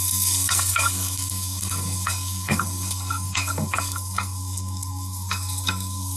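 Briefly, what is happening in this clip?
Shrimp sizzling in a nonstick frying pan while a spatula stirs them.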